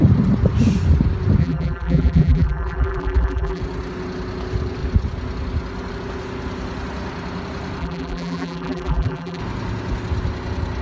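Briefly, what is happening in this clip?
A vehicle engine running steadily.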